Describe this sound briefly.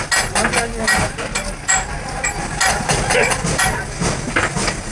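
Irregular sharp metallic clinks and knocks as a Hino truck differential carrier housing is handled, scrubbed and turned in a metal basin of oil.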